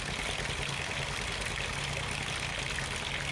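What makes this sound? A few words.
water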